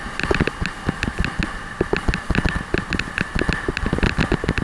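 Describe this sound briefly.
Dense, irregular rattling and clicking from a dog-drawn rig running over a rough track, with a faint steady high whine underneath.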